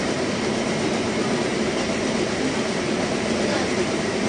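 Steady background rumble with no distinct events, its energy sitting mostly in the low-middle range.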